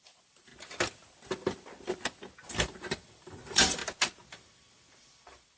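A run of sharp metallic clicks and scrapes as pliers grip and work at a pop rivet in a sheet-steel PC case, with one loud click about four seconds in.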